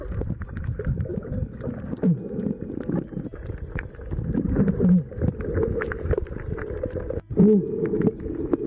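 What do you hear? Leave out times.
Muffled underwater noise while snorkeling.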